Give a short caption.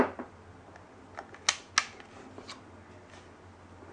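Sharp plastic clicks and taps, about a dozen at irregular spacing, from a WEN heat gun's plastic housing and switch being handled and turned over in the hands; the gun itself is not running.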